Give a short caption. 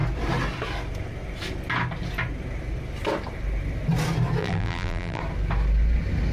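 Irregular clinks and knocks of a steel ladle, ceramic bowl and steel serving tray as a plate of siri paye is served from a clay pot, over a steady low background noise.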